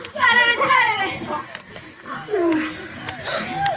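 Several voices cry out and moan without clear words, their pitch sliding up and down. The loudest is a high cry about half a second in; lower, drawn-out moans follow in the second half.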